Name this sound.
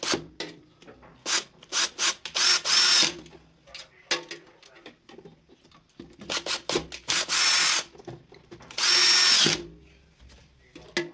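cordless drill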